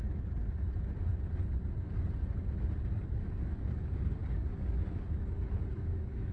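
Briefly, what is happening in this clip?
Steady low rumble of a car driving on a rough, unpaved dirt road, heard from inside the cabin: tyre and road noise mixed with the engine.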